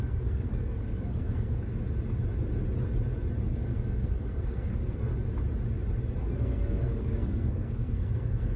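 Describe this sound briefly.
Interior noise of a moving V/Line diesel passenger train, heard inside the carriage: a steady, loud, low rumble.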